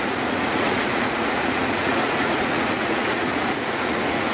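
Heavy rain falling steadily on a corrugated roof and the surrounding vegetation, an even, unbroken hiss.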